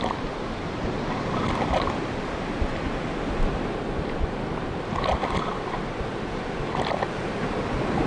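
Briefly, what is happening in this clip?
Sea surf washing steadily, an even rushing sound, with a few short, sharper sounds scattered through it.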